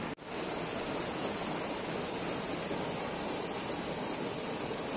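Steady rush of a waterfall falling down a rock face onto boulders, broken by a brief gap about half a second in.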